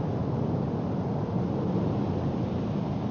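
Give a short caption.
Steady, low outdoor background noise on a golf green with no distinct events, the hush while a putt is lined up.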